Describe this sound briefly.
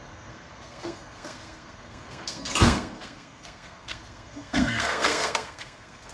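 Workshop handling noise as a tool is fetched: a few light clicks.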